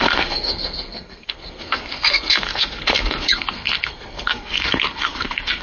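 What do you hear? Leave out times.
Long-eared hedgehog biting and chewing a small lizard it has caught.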